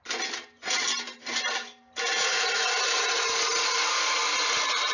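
DeWalt cordless reciprocating saw cutting a slot in steel sheet. It runs in three short bursts, then from about two seconds in cuts steadily without a break.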